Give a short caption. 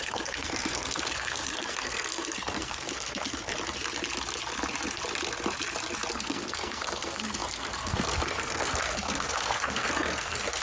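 Water gushing steadily and churning in a galvanized metal stock tank.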